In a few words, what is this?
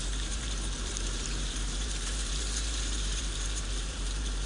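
car engine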